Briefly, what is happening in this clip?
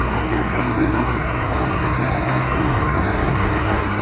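Auto rickshaw's small engine running steadily.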